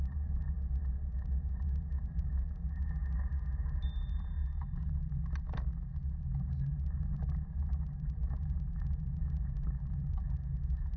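Steady low rumble of a moving cargo bike heard from a camera mounted on its frame: wind on the microphone and the wheels rolling over the path. There is a single knock, like a bump, a little before halfway, and a brief thin high tone about a third of the way in.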